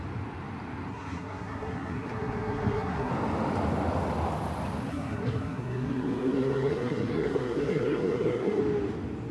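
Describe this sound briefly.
Garbage truck working down the street.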